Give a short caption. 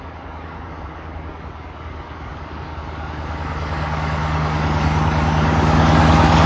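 A convoy of heavy trucks drives past one after another, the engine and tyre sound growing louder as each approaches and dropping in pitch as it goes by, about four passes in all.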